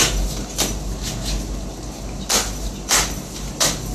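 A deck of tarot cards being shuffled by hand, giving about six sharp card snaps at uneven intervals.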